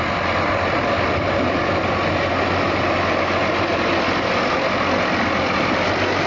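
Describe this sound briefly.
Large farm tractor's diesel engine running steadily at close range, a continuous low hum and rumble with no breaks.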